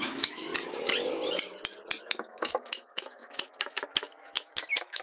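Chef's knife cutting green chillies on a wooden chopping board: a few separate slicing knocks at first, then quicker chopping of about four or five sharp knocks a second.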